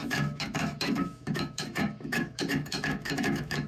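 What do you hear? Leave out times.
Screwdriver scraping caked-on grime out of a corroded metal sink drain, in quick irregular rasping strokes with a few short pauses.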